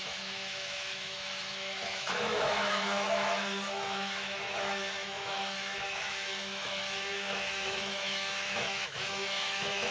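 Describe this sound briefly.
Stick blender motor running steadily with a whining hum as it churns raw soap batter of oils and lye that is not yet fully emulsified.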